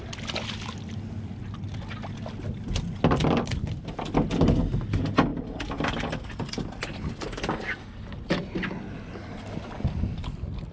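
Water splashing as a porgy is pulled from the water, then a run of quick knocks and rattles as the fish flaps on the boat deck and is handled while being unhooked.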